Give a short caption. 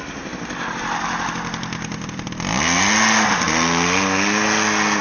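A 50cc quad bike's small engine revving up and easing off again and again as it is ridden.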